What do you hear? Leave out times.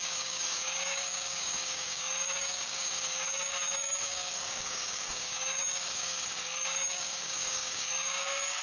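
Electric angle grinder running at full speed, its disc grinding the edge of a steel piece clamped in a vise.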